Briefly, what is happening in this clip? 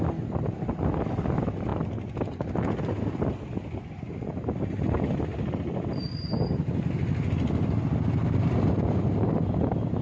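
Wind rushing over the microphone and engine and road noise from a moving two-wheeler in traffic.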